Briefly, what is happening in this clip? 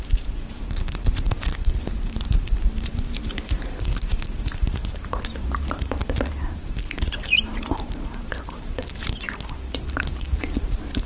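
Close-miked hands rubbing and squeezing together with a cosmetic product, giving a steady stream of small sticky clicks and crackles.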